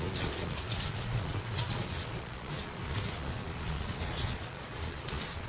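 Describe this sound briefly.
Seasoning shaken from a plastic shaker bottle into a stainless steel bowl: faint, scattered pattering ticks over a low steady hum.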